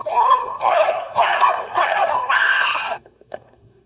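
A high-pitched voice making wordless vocal sounds in several bursts, stopping about three seconds in.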